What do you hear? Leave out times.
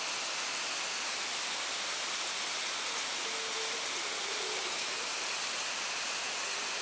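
Steady heavy rain falling on dense rainforest foliage, an even hiss of water on leaves.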